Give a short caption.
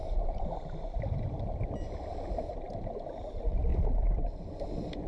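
Underwater sound of scuba divers' exhaled bubbles.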